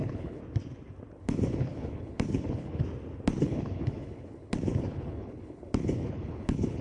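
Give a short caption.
Absolute Fireworks 'Rolling Thunder' consumer cake, 150 shots from 30 mm tubes, firing in rapid sequence.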